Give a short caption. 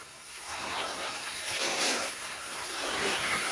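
Small sea waves breaking at the shore and washing up a sandy beach among rocks, each surge of surf swelling and fading away, about seven in a row.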